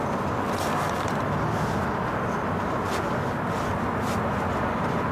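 Soft rustles and a few light knocks from a sheet of automotive carpet being shifted and pressed into place on a truck cab floor, over a steady background rush.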